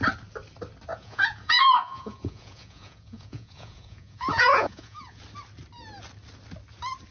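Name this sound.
puppy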